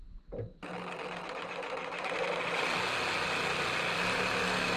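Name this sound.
power tool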